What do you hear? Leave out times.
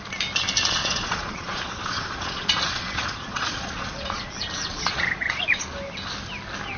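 Metal slotted spoon stirring and scraping against a small brass pot of onions in liquid, with irregular clinks and scrapes.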